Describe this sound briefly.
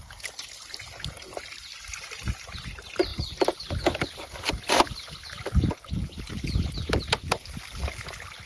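Hands splashing and sloshing shallow water over plastic toy guns, in irregular splashes with short sharp clicks and knocks between them.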